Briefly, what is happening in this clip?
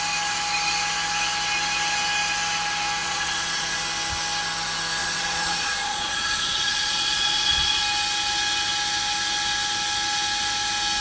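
Electric cooling fans running steadily on a power amplifier's heatsink, a whine of several fixed tones over a rush of air.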